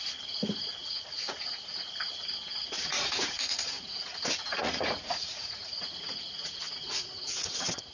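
Crickets trilling, a steady high chirring that pulses about four times a second, with several knocks and clatters as someone handles a door panel and moves about, the loudest about three and four and a half seconds in.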